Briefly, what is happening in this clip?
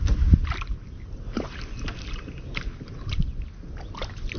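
Wind rumbling on the microphone over water lapping at a bass boat's hull, with scattered small splashes and knocks as a largemouth bass is let back into the water over the side.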